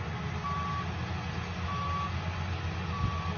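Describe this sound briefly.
Tracked rice combine harvester's engine running steadily.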